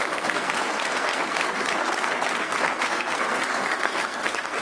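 An audience of many people clapping, a steady, dense applause.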